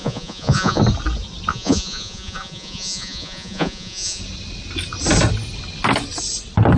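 Irregular knocks and bumps against a small fishing boat while a bass is fought and brought aboard, with the heaviest thump near the end.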